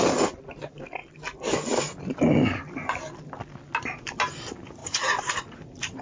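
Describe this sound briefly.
Close-up eating sounds of a person chewing and crunching through instant ramen and radish kimchi. Irregular bites and mouth noises run throughout, with a few louder bursts.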